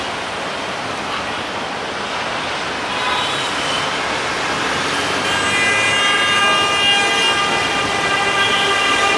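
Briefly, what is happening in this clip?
Busy road traffic noise with vehicle horns.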